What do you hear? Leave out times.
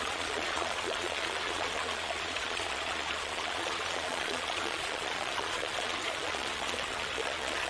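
Steady rushing noise like flowing water.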